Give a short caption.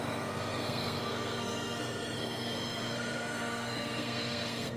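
Motorized bench blade sharpener grinding the steel edge of a lawnmower blade, a loud rasping grind over the motor's hum.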